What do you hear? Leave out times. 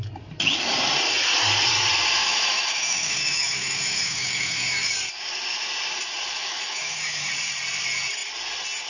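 Metalwork on a steel car-seat frame.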